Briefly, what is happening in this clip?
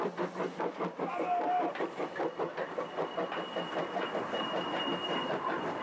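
Small steam tank locomotive working a train toward the listener.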